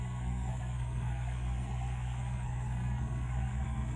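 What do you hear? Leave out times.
An engine runs with a steady low drone, its revs rising and falling over and over.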